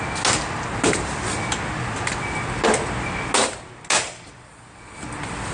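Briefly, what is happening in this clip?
Window-cleaning poles with flat pad heads knocking sharply against the glass and window frame, seven knocks, mostly in pairs, over a steady low background noise.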